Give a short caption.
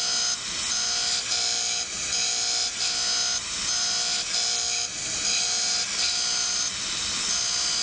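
Surface grinder wheel plunge-grinding a groove into hardened tool steel under flood coolant. It is a steady whine over a high hiss.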